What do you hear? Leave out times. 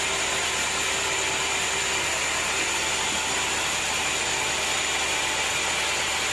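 Horizontal band sawmill running steadily: an even mechanical drone with thin, steady high tones over it.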